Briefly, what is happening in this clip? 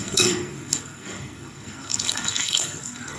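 Wire whisk stirring a thin batter of flour and liquid in a glass bowl: faint wet mixing with a few sharp clicks.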